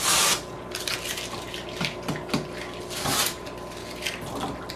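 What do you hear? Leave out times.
Utility knife and ruler handled on a twin-wall polycarbonate sheet: a few short scraping strokes.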